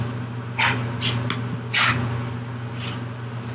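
A few faint computer mouse clicks, with soft short noises between them over quiet room hum.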